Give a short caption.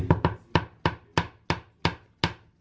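Metal pelmeni mold being knocked down repeatedly to shake the finished dumplings out.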